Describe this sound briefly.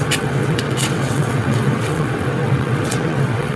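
Metal carburetor parts being handled on a workbench: scattered light clinks and taps of the carburetor body, float bowl and small screws being picked up and set down, over a steady low hum.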